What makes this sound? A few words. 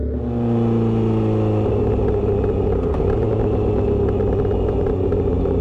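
motorcycle exhaust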